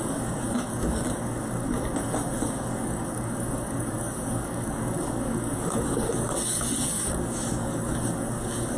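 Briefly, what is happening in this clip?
Steady room hum with a few scattered light knocks and clicks.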